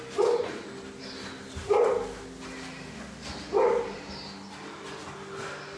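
A dog barking: four short single barks, spaced one to two seconds apart.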